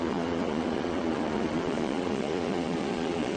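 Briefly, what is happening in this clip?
Subway train running through an underground station.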